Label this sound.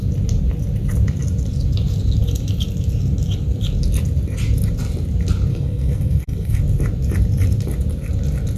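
skunk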